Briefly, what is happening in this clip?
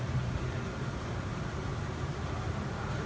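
Atlanta airport's rubber-tyred automated people-mover train running through its tunnel, heard from inside the car: a steady running noise with a low hum.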